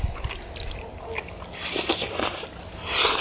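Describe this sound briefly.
Close-miked eating of jjajang tteokbokki.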